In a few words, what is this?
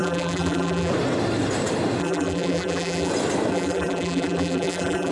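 train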